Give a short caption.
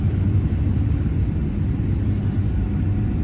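Boeing 777-300ER's GE90 engines at takeoff power, heard inside the cabin: a steady, loud, low roar with a faint fan whine, as the jet finishes its takeoff run and climbs away.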